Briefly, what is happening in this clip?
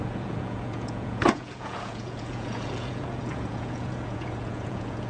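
Engine coolant running and splashing out as the lower radiator hose is worked off the radiator.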